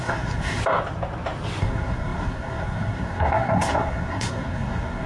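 Kitchen handling sounds: a sharp knock about a second in, then a few more knocks and clunks between three and a half and four and a half seconds in.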